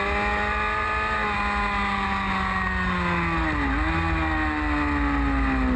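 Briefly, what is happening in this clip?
1999 Yamaha R6's inline-four engine, heard on board at track speed. Its pitch climbs and falls through the gears, dropping sharply at quick gear changes several times, over a steady low wind rumble.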